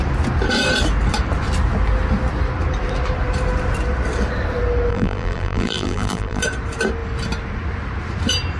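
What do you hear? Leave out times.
Scattered knocks and light clinks from a small steel wheel rim and rubber tire being handled while an inner tube is worked inside, over a steady low rumble.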